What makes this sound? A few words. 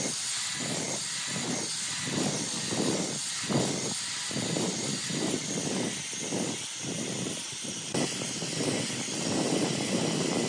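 miter saw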